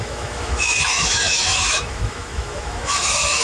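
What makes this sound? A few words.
wire wheel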